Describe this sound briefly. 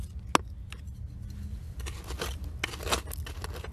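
A small metal hand digging tool scraping and picking at hard-packed dump soil around buried glass bottles, in irregular sharp scrapes and clicks over a steady low rumble.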